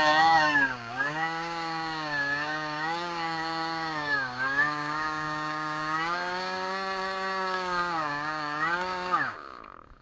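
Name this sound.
chainsaw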